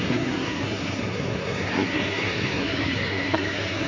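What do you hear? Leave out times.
Turboprop airliner engines running with a steady drone and a faint high whine.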